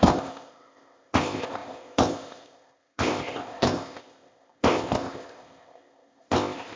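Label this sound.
fireworks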